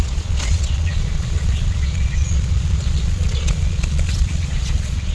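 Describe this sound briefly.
Outdoor ambience.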